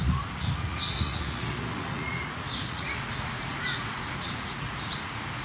Chill with some birdsong, or use it in a video?